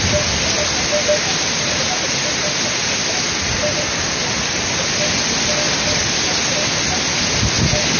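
Heavy rain falling steadily, an even hiss, with a few low rumbles near the end.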